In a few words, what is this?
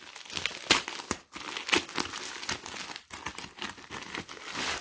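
plastic packaging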